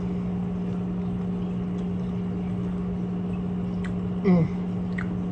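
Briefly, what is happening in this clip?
Steady low electrical hum from a kitchen appliance, with soft eating sounds.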